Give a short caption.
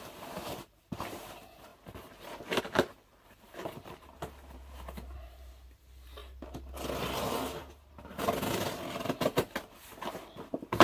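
Scissors cutting and scraping along the packing tape of a cardboard box, with rustling and clicks as the box is handled.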